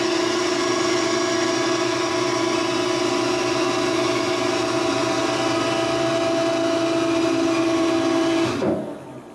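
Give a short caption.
Cram-A-Lot DB-60-LU vertical baler's hydraulic power unit, a 10 HP electric motor driving the pump for the 6-inch ram cylinder, running with a steady whine.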